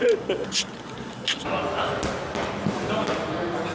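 A heavy rubber medicine ball bouncing on a rubber gym floor: a string of sharp thuds at uneven intervals, the loudest in the first second.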